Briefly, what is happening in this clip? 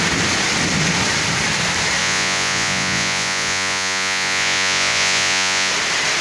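Heavy mixed hail and rain falling steadily on the street and parked cars, a dense, even hiss.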